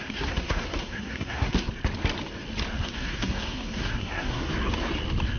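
Mountain bike rolling down a dirt trail: tyres on dirt and the bike rattling over bumps, with a couple of sharper knocks about one and a half seconds in, and wind rumbling on the action camera's microphone.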